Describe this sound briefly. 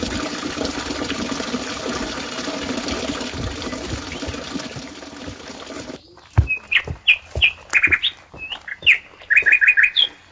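Steady rush of running water.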